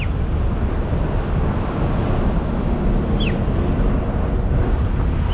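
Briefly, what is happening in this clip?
A car driving along a road: steady road and wind rumble, with a few short high chirps now and then.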